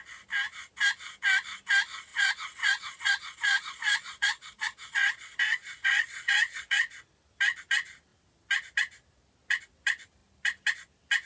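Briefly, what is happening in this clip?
Hand-worked friction turkey call imitating a hen turkey.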